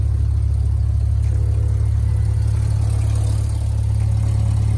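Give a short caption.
Piston engine and propeller of a single-engine light aircraft running steadily, heard from inside the cabin.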